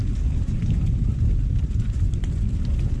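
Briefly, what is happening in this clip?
Mountain bike rattling down a loose rocky trail, with wind rumbling on the bike-mounted camera's microphone: a loud low rumble with scattered clicks and clatters of tyres and bike parts over stones.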